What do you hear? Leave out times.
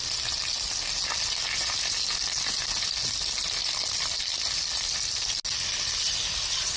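Potato and tomato slices and white cubes sizzling in hot oil in a frying pan on a portable gas stove, a steady high hiss with occasional sharp ticks.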